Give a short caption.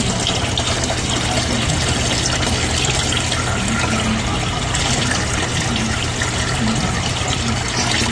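Water trickling steadily in a turtle tank over a low steady hum, with a few faint clicks.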